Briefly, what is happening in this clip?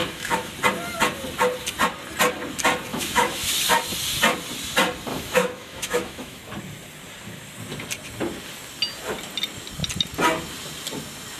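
Andrew Barclay saddle-tank steam locomotive Rosyth No.1 running slowly into a station.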